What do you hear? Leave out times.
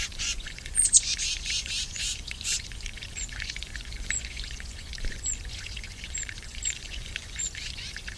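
Water trickling and splashing from a birdbath spout into its basin.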